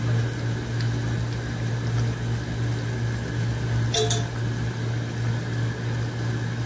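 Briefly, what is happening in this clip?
Fish kuzhambu simmering in an aluminium pot on a gas stove, under a steady low hum.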